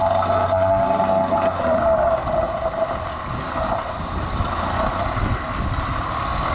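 Mercury 3.3 hp single-cylinder two-stroke outboard running in gear in a test tank, its propeller churning the water. The engine note holds fairly steady, wavering slightly in pitch.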